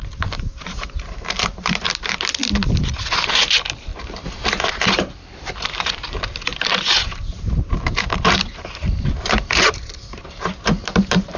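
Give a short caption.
Chisel and blade scraping and prying rotten plywood core out of a fiberglass boat cockpit, a busy run of irregular scrapes, cracks and clicks as the decayed wood breaks away.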